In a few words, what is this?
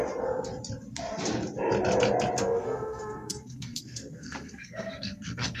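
dog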